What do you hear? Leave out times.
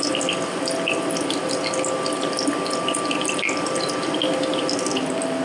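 Sound-art piece built from field recordings, played back over loudspeakers: a scatter of short, dripping clicks over a few held tones.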